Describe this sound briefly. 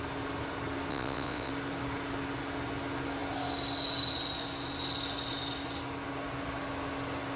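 Bridgeport vertical milling machine running on a variable frequency drive.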